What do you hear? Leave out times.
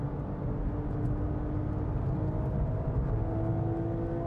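Porsche 996 GT3's naturally aspirated 3.6-litre Mezger flat-six accelerating hard, heard from inside the cabin, its note climbing steadily over tyre and wind noise.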